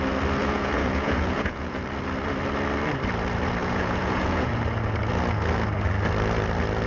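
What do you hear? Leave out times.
A grass-track racing kart's Lifan four-stroke engine, heard up close from the kart, revving up and dropping back over and over as the driver accelerates out of corners and lifts for the next.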